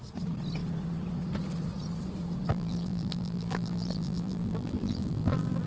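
Honeybees buzzing in a steady, faint hum around the hives, from colonies the beekeeper calls really aggressive in the drought. A few faint knocks are heard.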